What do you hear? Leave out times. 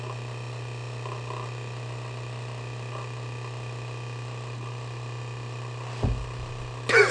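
Steady low electrical hum.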